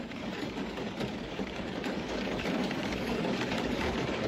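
A long hit drawn through a nectar collector: a steady crackling hiss of concentrate vaporizing at the hot tip as air is pulled through, slowly growing louder.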